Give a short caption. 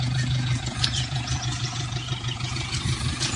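A vehicle engine idling steadily.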